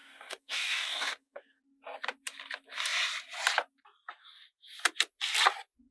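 Magnetic balls and a white card scraping and sliding into place on a magnetic-ball model, in three rasping scrapes about a second long with sharp clicks of the balls in between.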